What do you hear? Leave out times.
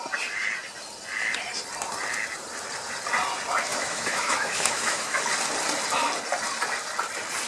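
A flock of mallards on open water quacking and calling, many short irregular calls overlapping, over a steady splashing of water.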